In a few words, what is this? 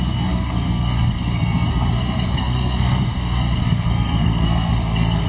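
vehicle engine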